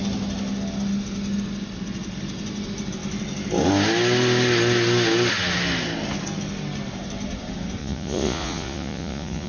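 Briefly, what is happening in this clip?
Small engine of a multi-tool pole chainsaw running steadily.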